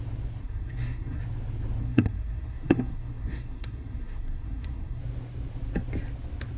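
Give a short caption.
About eight faint, sharp clicks at irregular intervals from clicking a computer's pointing device, over a faint steady low hum.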